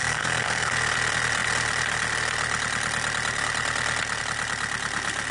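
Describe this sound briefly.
Volkswagen 1.9 TDI diesel with a rotary injection pump, idling with diesel clatter, its pump's fuel-quantity adjuster set too rich.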